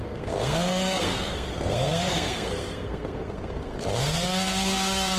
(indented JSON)
{
  "title": "Unnamed Road, Toulouse, France - winter chainsaw",
  "date": "2022-01-14 11:10:00",
  "description": "chainsaw in the park in winter\nCaptation ZOOM H6",
  "latitude": "43.61",
  "longitude": "1.43",
  "altitude": "142",
  "timezone": "Europe/Paris"
}